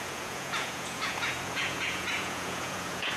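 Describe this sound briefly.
Woodland ambience.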